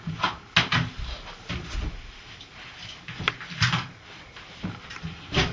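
Scattered light clicks and knocks of hands handling a metal shower arm while plumber's tape is pressed onto its threads, with low handling rumbles between them.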